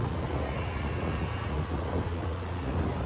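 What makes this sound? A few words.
vehicle engine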